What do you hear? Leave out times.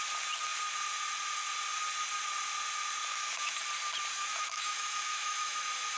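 Soldering header pins on perfboard: a few faint ticks and crackles from the iron and solder work over a steady hiss with a thin high whine.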